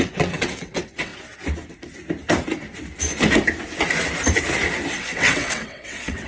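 Cardboard shipping box being opened by hand: flaps rustling and scraping, with irregular knocks and crinkles of cardboard.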